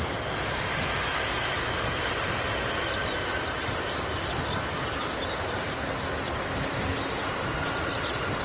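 Distant low rumble of a landed FedEx Airbus A310 freighter slowing on the runway. Over it a bird repeats a high, evenly spaced note about two or three times a second, with a few other short chirps.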